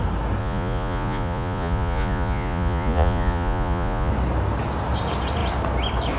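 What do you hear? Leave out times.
Outdoor garden ambience: a steady low rumble with a few soft clicks of grafting tape being handled and wrapped around a graft.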